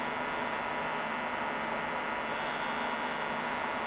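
Steady electrical hum with a faint hiss, holding level with no changes or distinct events.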